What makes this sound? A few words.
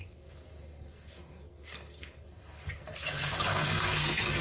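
sponge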